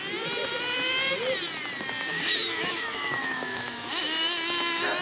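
Several 1/10-scale nitro RC cars' small two-stroke glow engines running at high revs, their pitch rising and falling as the cars accelerate and brake through the corners. The sound is loudest as cars pass close, about two and a half seconds in and again from about four seconds on.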